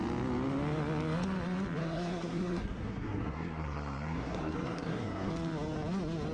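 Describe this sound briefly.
Motocross dirt bike engine revving hard, its pitch rising and dropping again and again as the rider works the throttle and shifts gears at race pace, heard from on board the bike.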